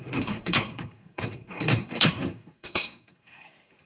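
Hands and a wrench working a compression nut loose on a toilet's shutoff valve: metal fittings rattling and scraping in short bursts, with one sharp metallic click about three seconds in.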